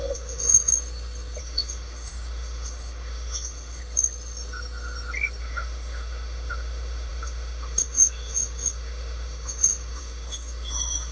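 Small scratching and clicking of a steel tool being handled and fitted against an ebony pen blank mounted on a lathe, in short irregular bursts, over a steady hum.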